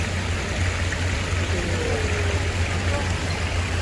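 Water running steadily over a small cascade into a shallow garden stream, with a steady low hum underneath.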